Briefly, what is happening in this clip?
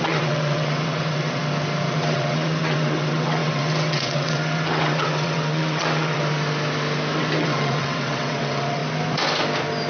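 Hitachi hydraulic excavator running steadily, its engine and hydraulics giving a constant hum, with irregular knocks and clanks as the boom and bucket work against logs.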